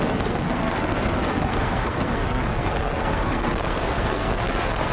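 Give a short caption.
Riding on a Honda CB150F motorcycle: wind rushing and rumbling over the microphone, with the engine running steadily underneath.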